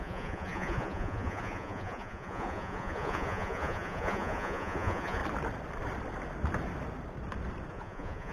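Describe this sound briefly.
Small sea waves washing and lapping against the stones of a rock breakwater.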